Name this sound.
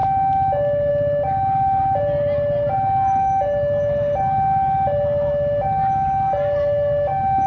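level crossing alarm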